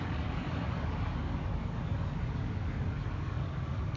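Steady low rumble of outdoor background noise, unchanging throughout.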